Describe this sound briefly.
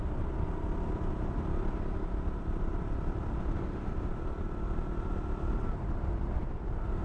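KTM motorcycle engine running at a steady cruise while riding, under heavy low wind rumble on the action camera.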